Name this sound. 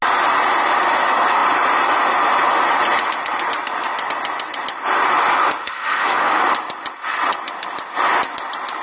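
forge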